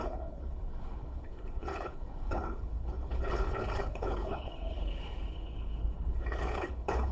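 Engine oil pouring and splashing during a motorcycle oil change, over a steady low hum.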